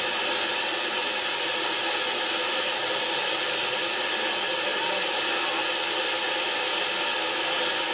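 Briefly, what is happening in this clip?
Narrow-gauge steam locomotive Palmerston, standing and blowing off steam with a loud, steady hiss.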